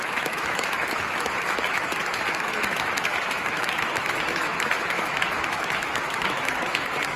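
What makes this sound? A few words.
applause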